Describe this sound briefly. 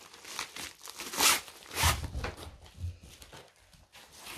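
Clear plastic sleeve crinkling and a rolled diamond-painting canvas rustling as it is pulled out and unrolled by hand, in irregular bursts.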